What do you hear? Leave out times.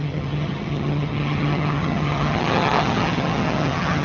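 Engines of several dirt-track stock cars racing together in one overlapping drone.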